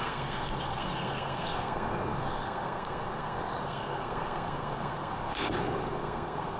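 Steady outdoor background noise, broken about five and a half seconds in by a single sharp knock that rings briefly after it.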